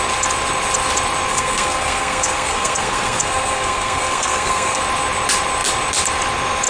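Computer mouse clicking: faint scattered ticks, then a few sharper clicks about five and a half seconds in, over a steady electrical hum with several fixed tones.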